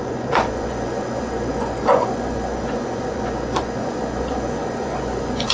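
A handful of sharp, irregular clicks and taps from a screwdriver working screws out of an iMac G3's plastic case, the loudest just at the start and a double click near the end.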